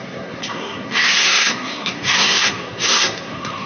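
A man breathing noisily through his nose: three short hissing breaths about a second apart, the first the longest, with a fourth starting near the end.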